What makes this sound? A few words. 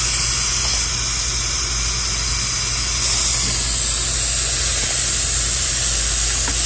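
tire inflator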